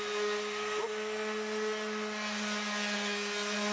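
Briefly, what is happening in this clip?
Electric random-orbit palm sander running steadily with 120-grit paper against Azek PVC trim board: an even, steady motor whine.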